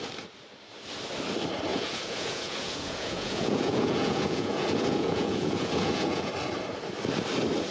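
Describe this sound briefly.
Snowboard sliding and scraping over snow, heard close up from a camera mounted on the board's nose, mixed with wind on the microphone.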